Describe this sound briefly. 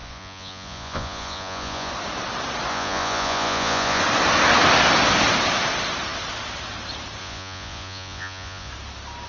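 Small waves breaking and washing up a sandy beach.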